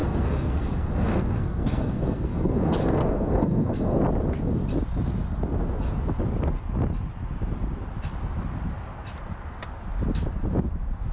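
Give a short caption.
Wind buffeting the camera microphone, a low rumble that rises and falls in gusts, with occasional light clicks.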